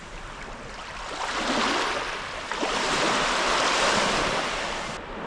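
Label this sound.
ocean waves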